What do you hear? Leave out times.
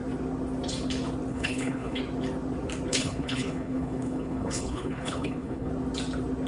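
Wet smacking and clicking mouth sounds of a person chewing pizza, irregular and close up, over a steady low hum.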